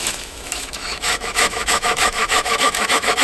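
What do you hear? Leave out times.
Hand saw cutting dry dead branches still on a conifer trunk: quick back-and-forth rasping strokes in several bouts with short pauses.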